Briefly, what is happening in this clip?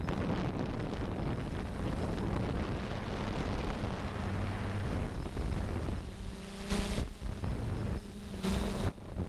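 3DR Solo quadcopter's motors and propellers humming steadily, heard from on board, with wind rushing over the microphone. The sound dips briefly several times.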